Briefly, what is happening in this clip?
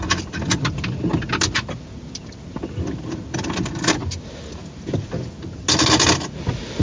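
Scattered small clicks and rattles of small objects being handled.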